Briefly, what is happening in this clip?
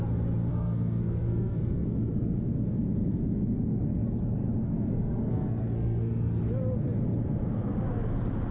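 Steady drone of a light jump plane's engine and propeller, heard from inside the cabin.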